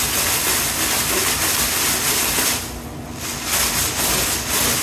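Black plastic trash bag shaken by hand: a continuous crinkling rustle, with several louder swishes in the second half.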